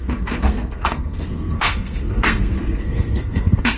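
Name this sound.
laptop keyboard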